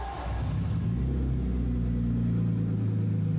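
BMW car engine running just after starting, its revs dropping and settling into a steady idle about half a second in. It is running on fuel at least eight years old, after about eight years without running.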